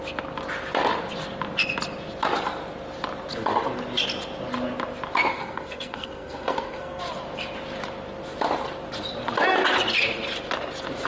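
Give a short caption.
Tennis ball on a hard court: bounces before the serve.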